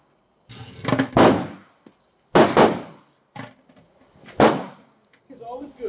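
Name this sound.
pistol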